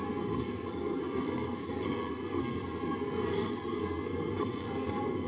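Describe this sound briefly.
Steady, continuous rumble of military parade vehicles passing, heard on an old archival recording, with the sound mostly low and muffled.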